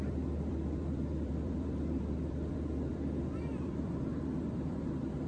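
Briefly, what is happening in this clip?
Steady cabin noise of a Boeing 737-700 airliner in flight, heard at a window seat over the wing: a loud, even rush of airflow over the CFM56 engine drone.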